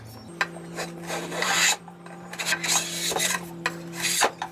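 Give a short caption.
A small hand block plane shaving along the edge of a wooden tabletop in quick repeated rasping strokes, taking off the old dark stain. A few separate knocks of the wood being handled come first.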